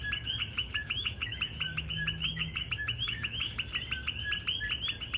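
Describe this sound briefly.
Night chorus of common coquí frogs: many two-note "co-kee" calls repeating rapidly and overlapping, over a constant high-pitched whine.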